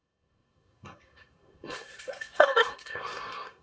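An excited pet dog with the zoomies making short whining noises. A short pitched call comes about two and a half seconds in, followed by a breathy grumble, after a quiet first second.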